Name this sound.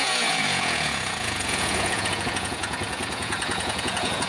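motorcycle engine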